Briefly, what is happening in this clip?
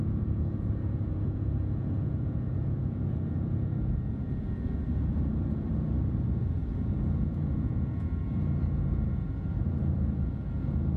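Steady low rumble of a Boeing 737-900 heard from inside the cabin, with a few faint steady tones above it.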